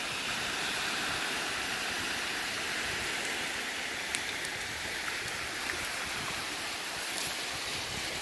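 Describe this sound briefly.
Small sea waves breaking and washing up a pebble shore, with wind buffeting the microphone.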